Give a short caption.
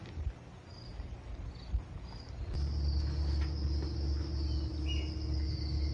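Outdoor background noise.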